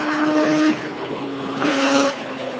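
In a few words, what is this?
race car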